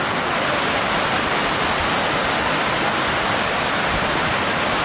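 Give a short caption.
Steady rushing of running water, an even hiss that holds at one level throughout.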